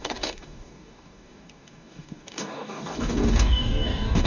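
Ford Transit diesel engine being started. A couple of clicks come first, then a quiet pause. About two and a half seconds in the engine cranks and catches, and it runs on at idle, with a short high beep soon after it fires.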